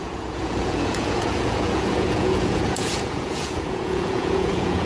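Spring-loaded push-button bolt latch clicking several times as its metal bolt is worked in and out of the plastic body, the sharpest click near the end, over a steady background hum.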